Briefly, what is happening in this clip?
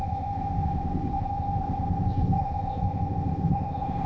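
Car driving along a city street, a steady low road-and-engine rumble.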